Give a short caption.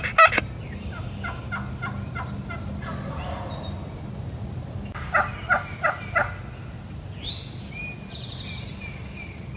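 Turkey calling.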